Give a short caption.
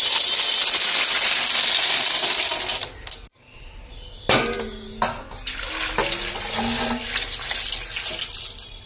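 Water splashing and river snail shells clattering in a metal kadai, in several short clips.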